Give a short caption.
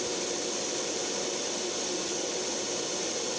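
Large fan running steadily: a constant rush of air with a faint steady hum.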